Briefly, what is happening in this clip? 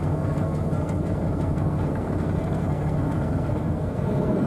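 2M62U diesel locomotive's two-stroke V12 diesel engine idling steadily.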